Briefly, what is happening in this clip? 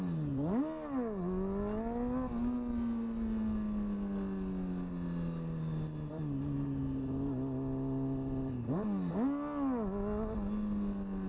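Honda CBR sport bike engine revving in quick, sharp throttle blips.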